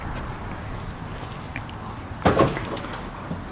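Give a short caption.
Lowrider hydraulic suspension being let down.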